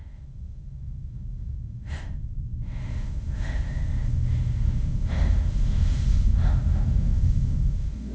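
A woman's heavy, audible breaths and gasps, a few separate strokes, over a low rumbling drone that swells steadily louder. Near the end a gong-like ringing tone comes in.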